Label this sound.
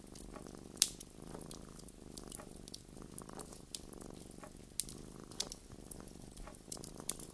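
cat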